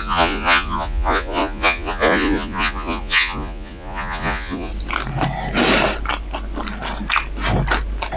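Close-up chewing and crunching of a crispy fried spring roll: irregular crisp crackles, a few louder crunches about three and a half and six seconds in.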